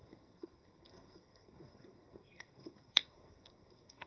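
Close-miked mouth sounds of a person chewing a soft spicy pork floss bun: faint, scattered wet clicks and smacks, with one sharp click about three seconds in.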